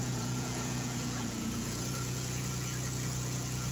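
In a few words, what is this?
car engine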